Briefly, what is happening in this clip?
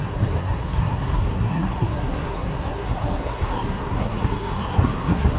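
Steady road traffic noise, a continuous low rumble of passing vehicles.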